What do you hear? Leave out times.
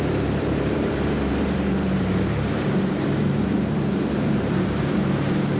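Twin Pratt & Whitney R-1830 radial engines of a Douglas C-47 running steadily during the takeoff run, heard from inside the cabin as a loud, even drone.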